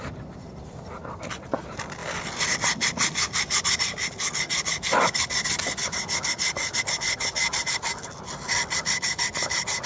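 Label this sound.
sandpaper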